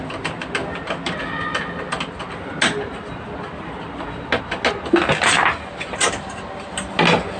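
Light metallic clicks and taps of a screwdriver working a bolt on the steel strap clamp that holds an angle grinder, with a few louder knocks of tool handling.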